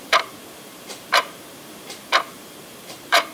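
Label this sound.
clock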